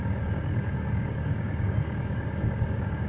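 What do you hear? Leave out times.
A vehicle's engine idling steadily, heard from inside its cab.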